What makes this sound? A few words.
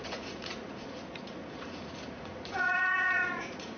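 cat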